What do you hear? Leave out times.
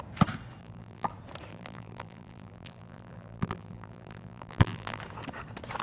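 Basketball bouncing on a concrete court: a string of sharp, irregular thuds.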